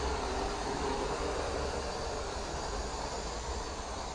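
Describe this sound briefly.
Small racing quadcopter's motors and propellers buzzing steadily as it hovers and manoeuvres, the pitch wavering slightly, with a low rumble underneath.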